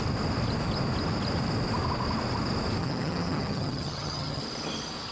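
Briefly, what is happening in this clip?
Boat underway on calm water: a steady rushing of water and motor noise.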